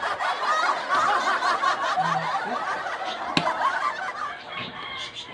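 Several people laughing and snickering together, slowly dying down toward the end; a single sharp click about three and a half seconds in.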